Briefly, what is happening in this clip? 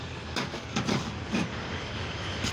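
Steel spoon clinking and scraping against stainless-steel containers as boiled sweet corn and spices are scooped into a paper cup, with short sharp knocks and brief metallic rings scattered through. Steady street traffic noise runs underneath.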